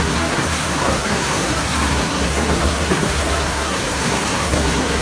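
Go-kart engine running at a steady speed as the kart circles the wooden wall of a Wall of Death drum, with a continuous low hum and no breaks.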